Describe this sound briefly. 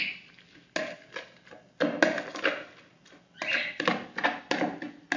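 Metal spoon stirring a wet mix of grated vegetables and egg batter in a bowl: a run of irregular scraping and knocking strokes against the bowl, with soft squelches from the mixture.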